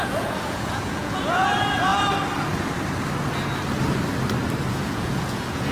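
Kayakers shouting calls to one another, one short call right at the start and a couple more about one and a half to two seconds in, over a steady rush of background noise.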